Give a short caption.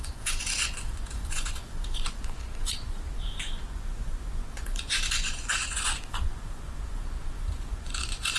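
A hook knife carving out the bowl of a wooden spoon.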